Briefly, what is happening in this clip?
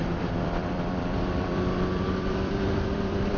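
2015 Kawasaki Ninja ZX-10R's inline-four engine pulling steadily in one gear, its note rising slowly as the bike gathers speed, under a steady rush of wind on the helmet microphone.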